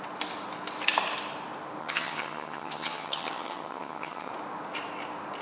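Vinyl caliper wrap film crackling and ticking as it is handled and trimmed with a craft knife around a brake caliper: scattered small crackles, most of them in a cluster a little under a second in, over a faint steady hum.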